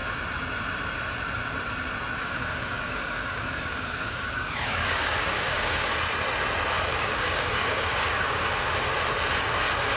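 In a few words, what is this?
torch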